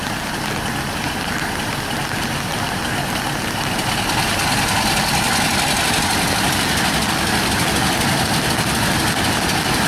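Broad-gauge diesel locomotive's engine running as the train rolls slowly in, growing louder about halfway through as it draws near.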